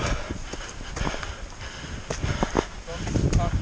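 Footsteps crunching and scuffing on dry leaf litter and rock while scrambling up a steep slope, in uneven, irregular steps.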